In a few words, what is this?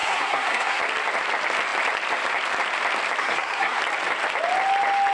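audience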